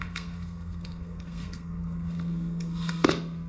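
Small steel welding-fixture parts handled and screwed together by hand: light metallic clicks, with one sharper click about three seconds in, over a steady low hum.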